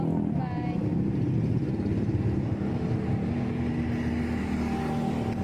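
A vehicle engine running steadily at low revs, with a voice briefly in the first second.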